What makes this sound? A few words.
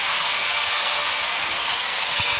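ambient noise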